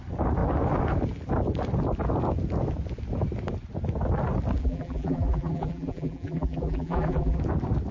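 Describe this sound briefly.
Wind buffeting the microphone.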